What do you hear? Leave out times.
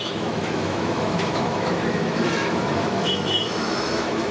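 Steady rumbling street background noise from passing traffic.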